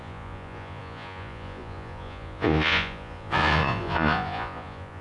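Knocks and clatter of kitchen cupboards and cookware being handled: after a quiet first half, a few sharp bangs in quick succession start about halfway through.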